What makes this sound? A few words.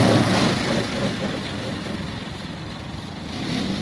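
model airplane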